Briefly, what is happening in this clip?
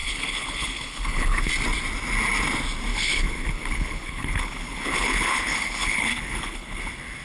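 Wind buffeting the microphone of an action camera carried by a snowboarder riding downhill, mixed with the hiss and scrape of the board on packed snow. It swells and fades as the rider speeds up, slows and turns.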